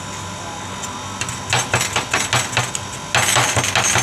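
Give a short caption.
Two metal scrapers chopping and scraping the ice cream base and fruit on the steel cold plate of a rolled (stir-fried) ice cream maker.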